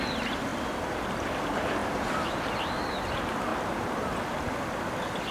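Steady rush of flowing water in a shallow stream. Three faint, high, arched bird notes sound above it, near the start, about halfway through and near the end.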